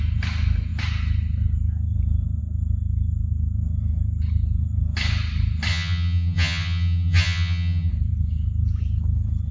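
Young macaque eating a ripe mango close to the microphone: wet smacking and slurping noises, three at the start and four more from about four and a half seconds in, each trailing off, over a steady low rumble.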